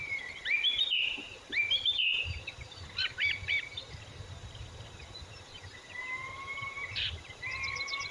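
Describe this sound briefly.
Several small birds chirping and singing.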